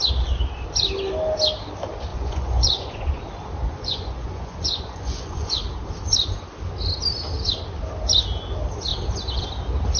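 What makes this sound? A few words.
bird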